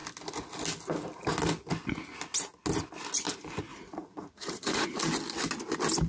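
Knife blade cutting and scraping through packing tape on a cardboard shoebox: irregular scratchy rasps and sharp clicks, with bits of tape tearing.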